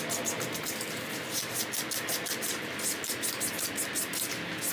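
Small piece of sandpaper rubbed by hand over a latex drysuit neck seal in quick back-and-forth strokes, several a second, roughening the glossy surface of the latex so the adhesive will bond.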